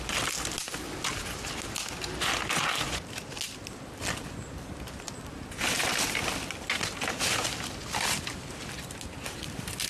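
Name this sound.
dry sticks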